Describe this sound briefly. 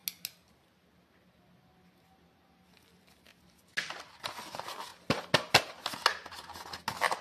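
Thin plastic protective wrap crinkling and tearing as it is peeled off a new smartphone.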